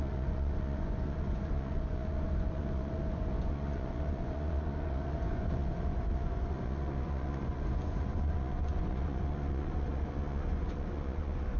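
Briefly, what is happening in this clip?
Cabin noise inside a Scania K360 coach under way: a steady low drone from its rear-mounted five-cylinder diesel and the road.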